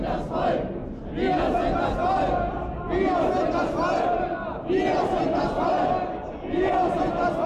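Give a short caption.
Crowd of marchers chanting a short slogan in unison.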